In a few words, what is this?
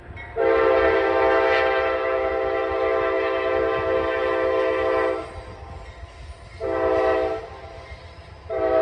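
train horn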